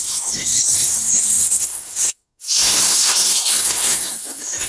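Compressed-air blow gun blasting air over a small mower engine's cooling fins to blow out dirt, a loud, steady hiss. It cuts out for about half a second a little past halfway, then starts again.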